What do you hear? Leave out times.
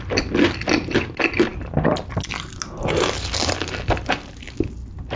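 Fried corn dogs coated in cheddar cheese sauce being bitten and chewed close to the microphone: crisp crunching of the fried crust mixed with wet chewing.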